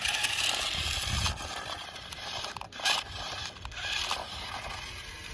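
Remote-control model tractor driving over loose gravel and dirt, its tyres crunching and scraping the stones, with a few sharper knocks along the way.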